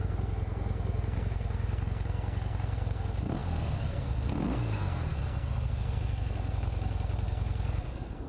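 2013 Harley-Davidson Heritage Softail's 103 cubic-inch V-twin idling through its quiet factory exhaust, revved briefly twice about three and a half and four and a half seconds in, then switched off about seven and a half seconds in.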